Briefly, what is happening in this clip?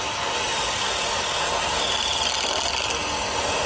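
Cordless drill spinning a paint-removal attachment against a metal car fender.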